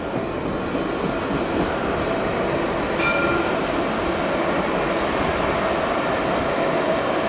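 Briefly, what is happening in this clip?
Jerusalem Light Rail tram (Alstom Citadis) rolling past close by, with rail rumble and a steady electric motor whine. The sound swells early on and holds loud as the cars go by.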